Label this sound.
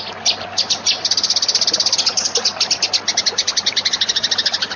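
sparrow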